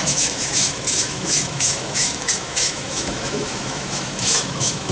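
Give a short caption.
Hands rolling sticky sweet adzuki bean paste (anko) into balls between starch-dusted palms: runs of quick rubbing strokes.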